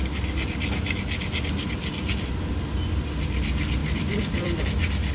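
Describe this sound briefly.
Repeated rubbing and scraping strokes, as of hand abrasive work on a part, over a steady low hum.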